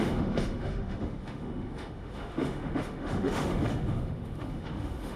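Footsteps crunching on grassy track ballast at a walking pace, roughly two steps a second, over a steady low rumble.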